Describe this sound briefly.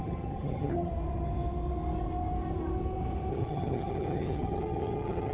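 Suburban EMU electric train running at speed, heard from inside a coach: a steady low rumble under a whine of several steady tones.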